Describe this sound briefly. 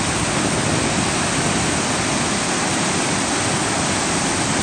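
Falls of Dochart on the River Dochart in spate: a loud, steady roar of white water pouring over rocks.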